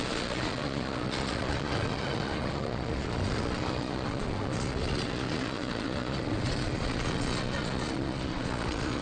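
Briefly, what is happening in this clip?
Train passing close by, its cars clattering over the rail joints in a steady stream of clicks.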